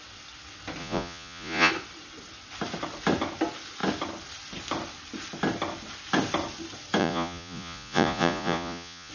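Flaked salmon frying in oil in a skillet, sizzling steadily, while a wooden spoon stirs it, knocking and scraping against the pan many times.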